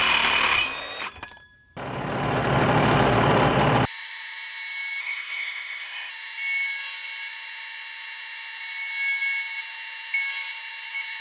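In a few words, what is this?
milling machine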